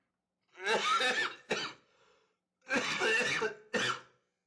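A man coughing: two loud bouts about two seconds apart, each ending in a shorter second cough.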